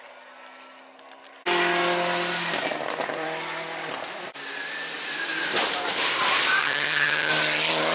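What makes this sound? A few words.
rally car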